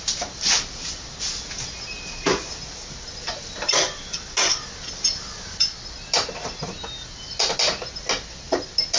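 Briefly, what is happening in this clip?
Ratchet wrench and socket working the two bolts of the engine torque strut (engine support rod) on a Toyota Sienna.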